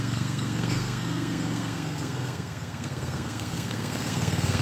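Handheld power tool running against the hub motor of a Giant 133S Plus electric scooter, a steady pulsing motor hum that eases off in the middle and grows louder again near the end, as the motor's casing bolts are being worked.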